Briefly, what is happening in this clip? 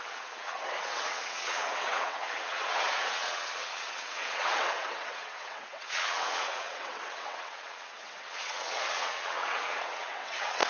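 Waves washing onto the beach.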